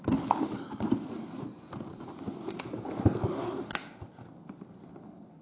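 Glossy cardboard box being handled and turned over on a tabletop: scraping and rustling with a string of light knocks and clicks, the sharpest knock about three and a half seconds in, after which the handling stops.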